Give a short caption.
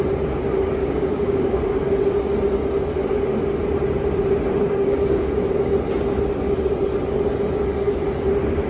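81-717/714 metro train running at steady speed through a tunnel, heard from inside the car: continuous rumble of wheels on rail with a steady hum over it.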